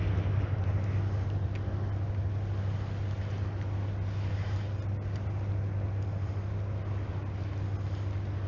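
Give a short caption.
A steady low mechanical hum with evenly spaced overtones, like a motor running.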